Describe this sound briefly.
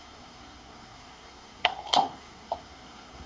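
Small metal scissors handled on a hard surface: a quick cluster of light clicks and knocks.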